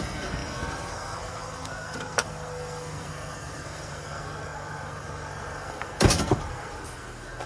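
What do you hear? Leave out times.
1992 Ford Bronco's 4.9-litre inline-six engine running just after start-up.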